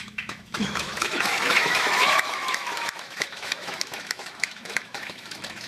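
An audience of schoolchildren clapping. The clapping swells sharply about half a second in, mixed with a few voices, then thins out to scattered claps.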